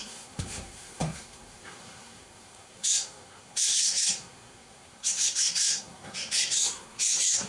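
Cockatiel giving short, raspy, hissy chatter in quick groups of bursts, starting about three seconds in. A few soft low thumps come in the first second and a half.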